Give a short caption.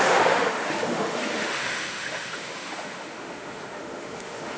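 Ocean waves breaking and washing up a sandy beach.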